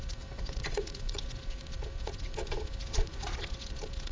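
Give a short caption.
Red-bellied woodpecker pecking through seed on a wooden platform feeder close to the microphone: scattered clicks and seed rattles.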